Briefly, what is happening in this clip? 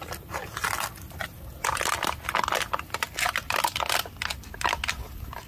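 Plastic spatula scraping and knocking against a disposable aluminium foil pan, with foil crinkling, as a brownie is cut and prised out.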